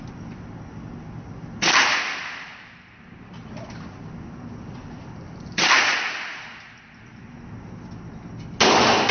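Ruger SR40 .40 S&W pistol fired in an indoor range, each shot ringing out in the hard-walled room: a single shot about one and a half seconds in, another about five and a half seconds in, then several shots in quick succession near the end. A steady low hum runs underneath.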